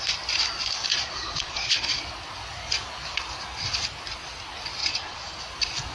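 A gloved hand and a pinpointer probing loose soil and dry leaf litter in a dug hole: faint, irregular crackles and scrapes, several a second, with one sharper crackle about one and a half seconds in.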